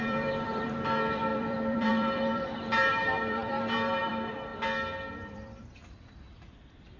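Church bells ringing in a quick peal of several pitches, about two strikes a second, dying away about five and a half seconds in.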